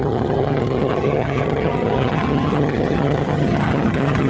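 Sport-bike engines running at highway speed, their pitch climbing slowly as they accelerate, with wind rushing over the microphone.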